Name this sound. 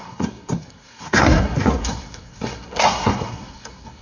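power tool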